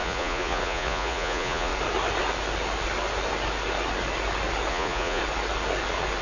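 Steady radio hiss from an FM receiver tuned to the International Space Station's 2 m downlink, with no voice on the channel: the station's signal has dropped out between transmissions, leaving open-squelch noise.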